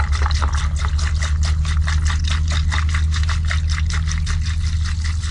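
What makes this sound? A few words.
liquid pouring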